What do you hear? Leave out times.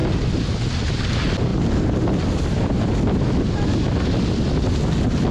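Wind buffeting the boat-mounted camera's microphone, with a steady rush and hiss of water spraying off the hull of a catamaran sailing fast.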